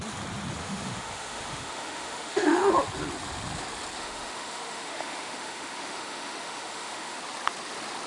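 Mountain stream rushing over rocks: a steady hiss of running water that comes in just after the start. A short loud voice cuts in about two and a half seconds in, and there is a single sharp click near the end.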